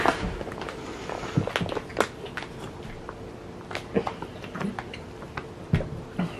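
Foil freeze-dried meal pouch crinkling as it is handled, with a metal spoon scraping and clicking inside it while food is scooped out: a string of scattered small clicks and rustles, loudest in the first half-second.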